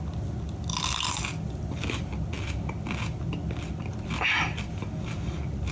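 A bite into a whole raw jalapeño pepper: a crisp crunch about half a second in, then quieter chewing of the crunchy pepper flesh, with a short noisy burst a little later.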